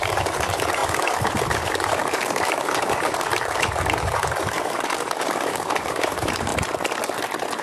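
A large crowd applauding: dense, steady clapping that begins to die away near the end.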